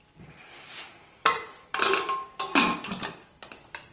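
Aluminium pressure cooker lid being fitted and locked shut: a series of sharp metal clanks and scrapes, with a brief metallic ring about two seconds in.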